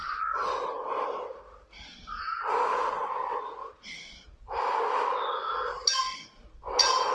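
A woman breathing hard with the effort of squats, four heavy breaths about two seconds apart.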